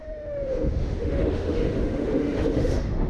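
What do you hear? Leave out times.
Steady low rumble of wind buffeting an action camera's microphone while riding along a road, mixed with road noise.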